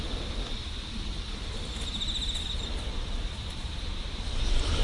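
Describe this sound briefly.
Insects calling in a rice field: a steady high-pitched shrill.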